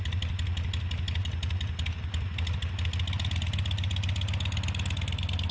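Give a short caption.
Harley-Davidson Sportster's air-cooled V-twin running at idle with a fast, even low pulse.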